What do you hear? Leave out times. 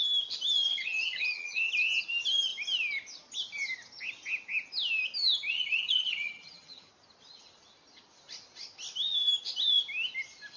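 Chinese hwamei singing.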